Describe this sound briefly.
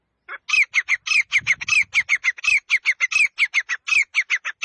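Male grey francolin (teetar) calling. A single short note comes first.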